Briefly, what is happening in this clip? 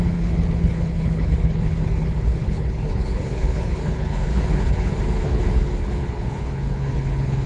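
A car engine accelerating hard through the gears, heard from inside the cabin over road and wind noise.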